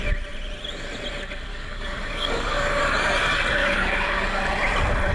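Atomik MM450 radio-controlled dirt bike running across loose dirt, a steady motor whine over a gravelly hiss that grows louder in the second half as the bike comes closer.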